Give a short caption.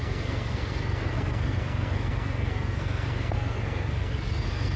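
Steady low outdoor rumble of the open air.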